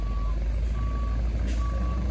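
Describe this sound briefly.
Heavy dump truck diesel engine running under load.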